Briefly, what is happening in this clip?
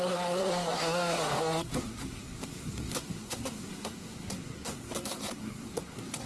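Small gas engine of a lawn tool running, its pitch wavering slightly.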